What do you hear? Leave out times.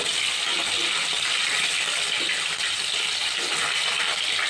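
Pieces of fish frying in hot oil in a pan.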